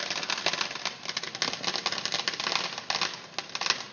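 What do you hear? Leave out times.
Ground-level fireworks going off: two sharp bangs.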